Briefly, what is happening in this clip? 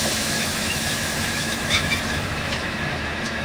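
Garlic and chili sizzling in oil in a steel wok, with a metal ladle clicking and scraping against the pan as it stirs.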